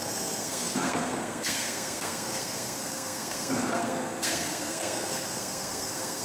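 Soap stamping machine line running: a steady machine hum with a high whine, broken by repeating mechanical knocks in groups of three about half a second apart, the groups coming roughly every three seconds.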